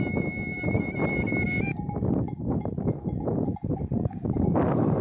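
Shepherd's kaval, a long wooden end-blown flute, holds one long high note over a steady rush of noise and stops about one and a half seconds in. Irregular clicks and knocks follow over the continuing noise.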